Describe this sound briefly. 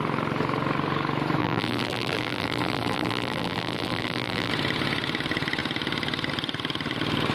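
Royal Enfield single-cylinder motorcycle engines running steadily while riding. The sound changes abruptly a few times.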